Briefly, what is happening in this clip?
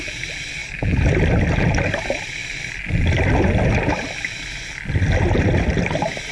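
Underwater scuba breathing through a regulator.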